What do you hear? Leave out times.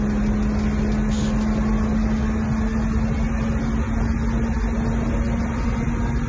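Car engine under sustained load, a loud steady drone whose pitch creeps slowly upward as the car keeps accelerating. It is heard from inside the cabin over road and wind rumble.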